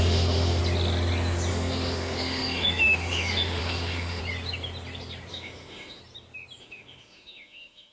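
Many small bird chirps and twitters over a steady low hum, fading out evenly until silent about six and a half seconds in.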